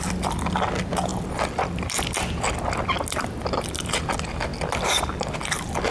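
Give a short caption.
Close-miked biting and chewing of crisp-fried birria tacos: irregular crunching and crackling of the fried tortilla.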